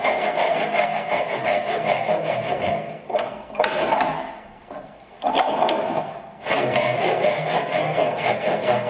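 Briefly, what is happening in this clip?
Japanese Ryoba pull saw cutting down the cheek of a half-lap joint with its rip-tooth edge, in runs of quick, even strokes.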